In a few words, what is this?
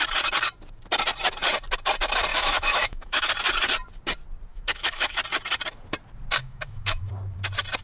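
scraping tool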